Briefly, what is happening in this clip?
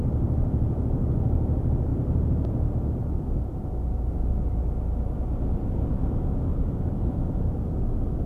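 Cab interior of a Mercedes-Benz Actros 1848 truck at motorway speed: a steady low drone of its inline-six diesel engine with road noise.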